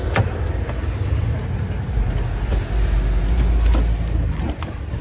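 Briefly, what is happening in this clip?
Loud low rumble around a car.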